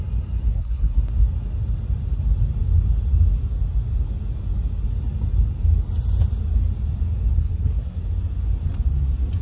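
Low, steady rumble of a car in motion, heard from inside the cabin, with a few faint clicks in the second half.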